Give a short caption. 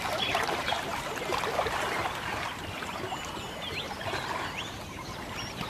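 Many small birds chirping and twittering at once, a dense chorus of short, quick calls over a faint steady hiss.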